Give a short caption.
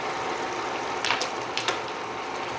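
Ground beef, onions and peppers sizzling steadily in a skillet.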